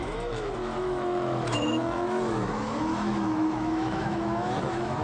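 Drift car engine at high revs, its pitch wavering up and down as the throttle is worked, with a sharp click about one and a half seconds in.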